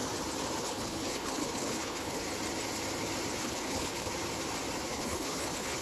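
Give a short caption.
Wheat threshing machine running steadily and loudly while threshed grain pours from its outlet chute into a steel basin.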